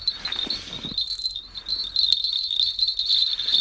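Small bells on the tip of an ice-fishing rod jingling continuously as the rod is handled and reeled, louder from about two seconds in.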